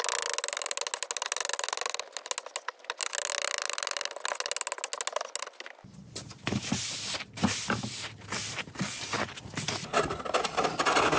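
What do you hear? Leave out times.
A cloth rubbed over a flat wood panel in dense scrubbing strokes, working stain into the wood.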